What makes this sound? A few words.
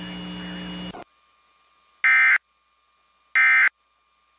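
EAS tones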